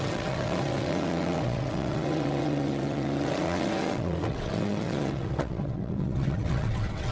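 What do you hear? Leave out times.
A 1977 GMC truck's carbureted engine running while cold.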